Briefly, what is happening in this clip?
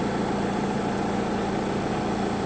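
Diesel-hauled passenger train passing close by, heard from inside a vehicle: a steady low hum and rumble.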